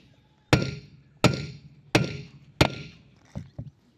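Hammer blows on a John Deere tractor's front wheel hub, driving a new oil seal into its seat: four hard strikes about two-thirds of a second apart, each with a short ring, then two lighter taps near the end.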